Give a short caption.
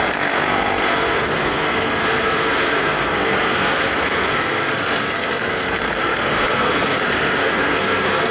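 Motorcycle engine running steadily with wind and road noise, heard from the moving bike.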